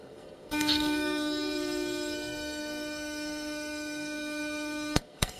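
Gaggia Babila espresso machine's pump running while it pulls an espresso shot: a faint, steady buzzing hum that starts about half a second in, after a short pause for pre-infusion, and cuts off sharply near the end.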